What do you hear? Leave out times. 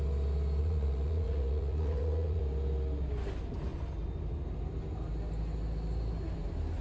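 Alexander Dennis Enviro200 MMC bus's diesel engine and Allison T2100 automatic gearbox pulling hard under load, heard from inside the cabin at the rear: a deep rumble with a steady whine.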